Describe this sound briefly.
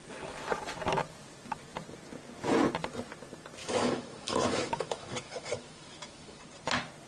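Hands handling a wooden pistol case: rubbing and knocking on the wood, the lid being opened, and cloth rustling as the wrapping is taken off the derringer inside.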